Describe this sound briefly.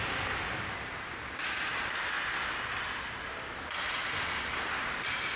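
Ice hockey play in an indoor rink: about six sharp cracks of the puck and sticks striking the boards and ice, each ringing on in the arena's echo.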